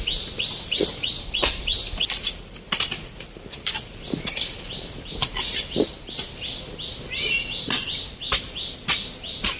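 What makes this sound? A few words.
tool strikes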